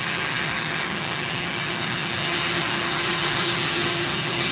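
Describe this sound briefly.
Airbus A330-200's twin turbofan engines at taxi power as the airliner rolls toward the runway lineup: a steady jet whine with a few held tones.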